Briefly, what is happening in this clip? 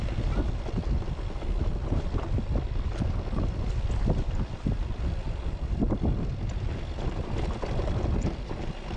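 Wind buffeting the microphone of a camera on a moving electric mountain bike, a heavy continuous rumble, with irregular rattles and knocks from the bike riding over rough ground.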